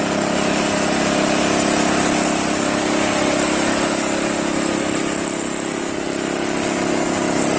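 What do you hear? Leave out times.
Tecumseh single-cylinder engine on a Craftsman 522 two-stage snowblower running steadily off choke after a quick carburetor clean.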